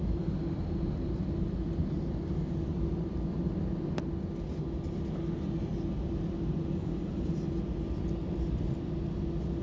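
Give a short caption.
Cabin noise of an Airbus A319 airliner taxiing after landing: a steady low rumble from the engines at idle and the wheels rolling, with a constant low hum and a couple of faint clicks.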